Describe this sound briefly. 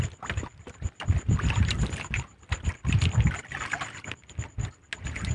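A fishing handline being hauled in hand over hand over the side of a small boat: irregular rustles, knocks and water splashes in short bursts with brief gaps.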